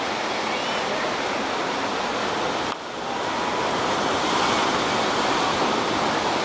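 Ocean surf breaking and washing up a sandy beach: a steady rushing hiss of waves, with one sharp click about two and a half seconds in.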